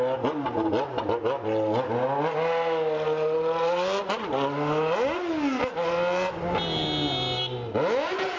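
Straight-piped Yamaha XJ6's inline-four engine revving up and falling back again and again under on-off throttle, loud and raw. A brief high squeal sounds near the end.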